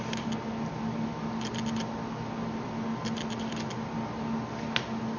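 Hands folding and pressing puff pastry on a bamboo cutting board: short clusters of light ticks and rustles every second or two. Near the end a fork clicks against the board as the pastry edges are crimped. A steady low hum runs underneath.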